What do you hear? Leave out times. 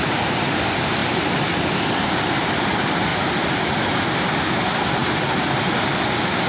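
Water spilling over a dam's overflow, a steady rushing of falling water.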